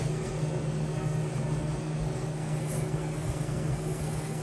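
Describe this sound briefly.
Steady low hum of commercial kitchen machinery: ventilation and refrigeration units running.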